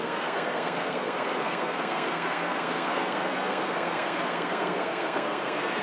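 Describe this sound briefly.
Liebherr R960 demolition excavator working in concrete and steel rubble: its engine and hydraulics run under a continuous, steady din of scraping and grinding debris.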